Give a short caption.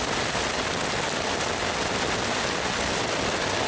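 Heavy rain pouring down in a dense, steady hiss.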